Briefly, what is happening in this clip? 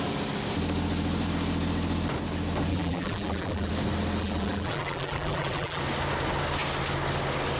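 A motor running steadily.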